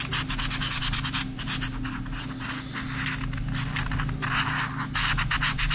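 Felt-tip marker scratching faintly across paper in quick short strokes, several a second, while colouring in, with a denser run of strokes about four and a half seconds in.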